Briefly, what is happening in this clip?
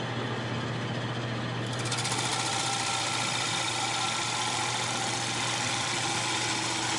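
Wood lathe running with a steady motor hum while a turning gouge cuts into the spinning wooden bowl, throwing off long shavings.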